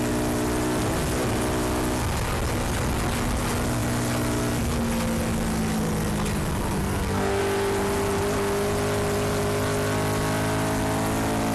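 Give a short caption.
A Honda Civic Si race car's four-cylinder engine, heard loud from inside the car, running at high revs on a fast lap.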